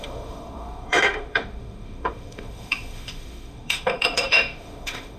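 Ceramic plates and glasses clinking and knocking as a restaurant table is cleared: a few separate clinks, then a quick run of them about three and a half seconds in, over a low room hum.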